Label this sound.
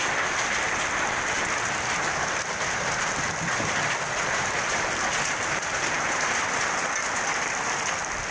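hail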